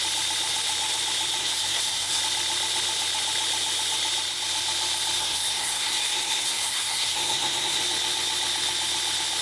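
Belt grinder running steadily while a bevel is ground onto the front of knife-handle scales held against the belt.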